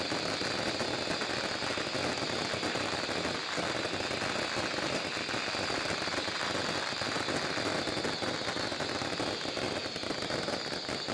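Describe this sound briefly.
Dense fireworks barrage: a continuous crackle of bursting stars and bangs over a steady shrill whistle.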